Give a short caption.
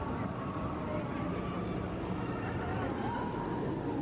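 The Incredible Hulk Coaster, a steel roller coaster, running its train along the track overhead: a loud, steady roar.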